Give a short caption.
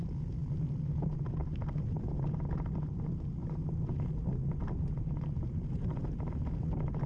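Mountain-bike descent on wet gravel: steady wind rumble on the camera microphone over the roll of knobby tyres, with frequent small clicks and rattles from stones and the bike.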